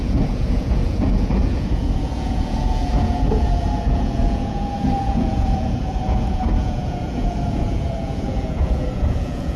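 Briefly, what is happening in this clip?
E231 series 800 commuter train braking into a station, heard from inside the car: the whine of its VVVF inverter traction motors falls steadily in pitch over a low running rumble.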